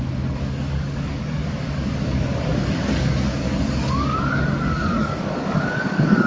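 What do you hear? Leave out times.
Road vehicles driving over a railway level crossing: steady engine hum and tyre noise.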